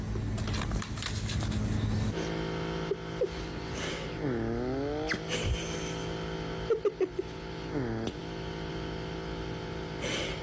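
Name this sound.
nail grinder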